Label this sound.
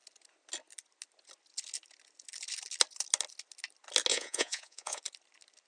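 masking tape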